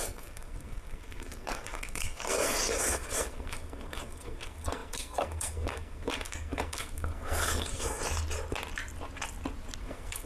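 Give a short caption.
Close-miked chewing of boiled duck and kimchi: wet mouth clicks, smacks and crunching, with many short sounds close together throughout.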